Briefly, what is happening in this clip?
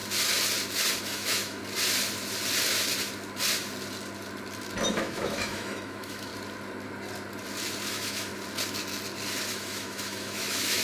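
Scattered knocks, clicks and clatter of kitchen handling with rustling, over a steady low hum.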